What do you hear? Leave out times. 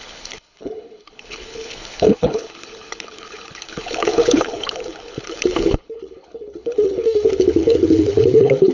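Underwater water noise heard through a submerged camera: irregular bubbling and swirling swells with scattered sharp knocks, and a few brief drop-outs where the sound almost vanishes.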